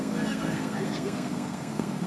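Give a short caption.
Motorcycle engines running and revving, rising and falling, over the steady rush of floodwater pouring across a road.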